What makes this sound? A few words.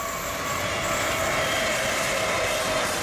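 train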